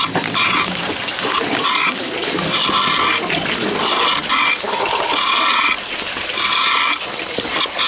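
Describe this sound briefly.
Water splashing and sloshing, with many small knocks.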